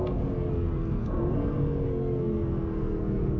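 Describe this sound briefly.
The 2020 Aston Martin Vantage's AMG-derived 4.0-litre twin-turbo V8 pulling hard under full throttle, heard from inside the cabin. The revs rise and fall through the bends, broken by several quick gear changes of the ZF 8-speed automatic.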